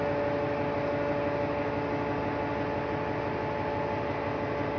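Ship's machinery running steadily on deck: an even hiss with a constant hum made of several held tones.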